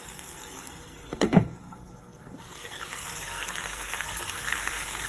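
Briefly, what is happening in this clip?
Floured milkfish pieces frying in hot oil in a wok: a steady sizzle with spattering pops.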